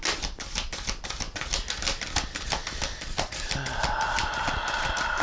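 Tarot cards being shuffled by hand, the cards slapping against each other in a rapid, irregular run of clicks. A faint steady tone joins in for the last two seconds.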